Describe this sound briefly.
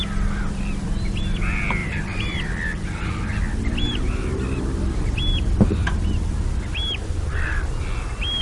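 Many gulls and other shorebirds calling.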